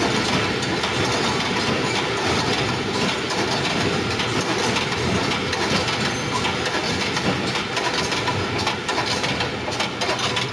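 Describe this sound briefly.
Hinge joint field fence weaving machine running: a steady mechanical clatter of dense, irregular clicks and knocks over a constant machine noise.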